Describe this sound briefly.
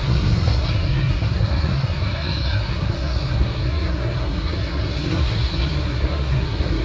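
Boeing 787 airliner's jet engines running at low thrust as it rolls slowly along the runway.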